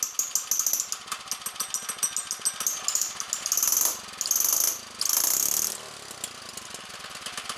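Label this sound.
small engine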